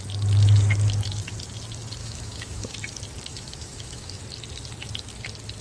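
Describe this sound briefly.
Flour-dredged beef liver slices frying in hot corn oil in a skillet.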